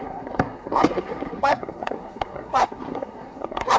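Fireworks and firecrackers going off in many sharp bangs and pops, with a dog barking four times, about once a second. The barks are the loudest sounds.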